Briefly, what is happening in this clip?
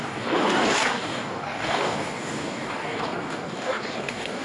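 Wind on the microphone and water lapping at the lakeshore, with a few short knocks and rustles of handling.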